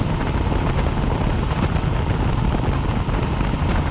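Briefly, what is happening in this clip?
Helicopter in flight: steady, fast rotor beating with a constant engine whine, holding the same level throughout.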